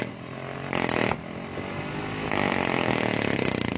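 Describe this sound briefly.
Yamaha Fino 125 scooter's single-cylinder four-stroke engine starting and being revved in repeated throttle blips through a hollowed-out muffler, tuned for the loud "MP7 haring" exhaust note. The mechanic says the muffler joint's seal still leaks a little.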